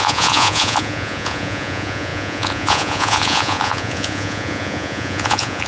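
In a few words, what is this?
dried mushrooms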